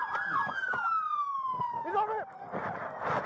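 Police car siren wailing: its pitch holds high, then falls steadily over about two seconds, with voices calling over it.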